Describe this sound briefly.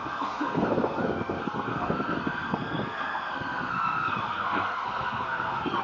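Several fire apparatus sirens sounding at once from a distance.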